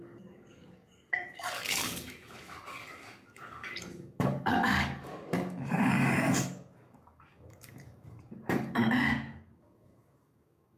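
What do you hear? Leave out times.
A woman retching and gagging over a sink in about six bouts, deliberately bringing up undigested food in the yogic vyaghra kriya, with liquid splashing into the basin.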